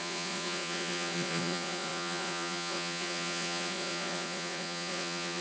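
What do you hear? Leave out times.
DJI F550 hexacopter's six electric motors and propellers running: a steady buzzing whine made of several tones.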